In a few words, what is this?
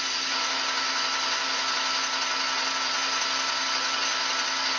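lathe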